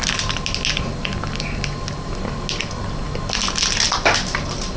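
Close-miked mouth sounds of biting into and chewing a chocolate candy, with its wrapper crinkling: scattered small clicks and crackles, thickest about three and a half seconds in.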